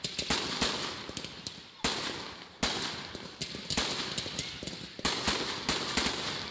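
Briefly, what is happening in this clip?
Fireworks barrage firing.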